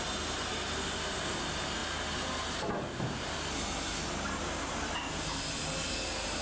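Steady hissing rush of workshop background noise over a low steady hum, with a brief break in the noise about halfway through.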